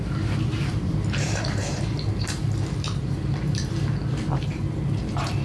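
Close-miked wet chewing and mouth smacks with scattered sharp clicks, as pieces of oily pork pickle are picked from a plastic tub and eaten, over a steady low hum.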